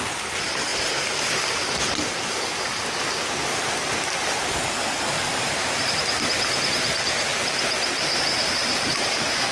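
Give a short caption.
Rainforest ambience.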